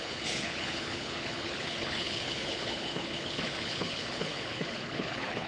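Concrete boom pump truck running steadily under load while pumping concrete through its boom and hose, a constant engine-and-pump hum with a few scattered short knocks.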